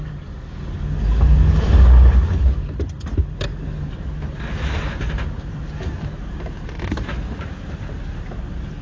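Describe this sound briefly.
Vehicle engine running at low speed as it crawls over a muddy, rutted dirt road.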